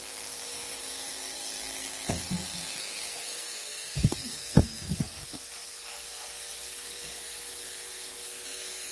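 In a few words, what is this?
dog clippers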